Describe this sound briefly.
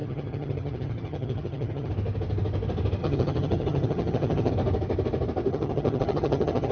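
Three-cylinder BR Class 8P steam locomotive Duke of Gloucester working hard up a long gradient with a passenger train, its exhaust and running noise growing steadily louder as it approaches.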